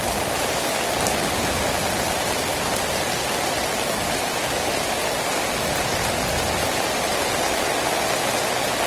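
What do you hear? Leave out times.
Heavy rain pouring steadily on trees, leaves and ground in a downpour.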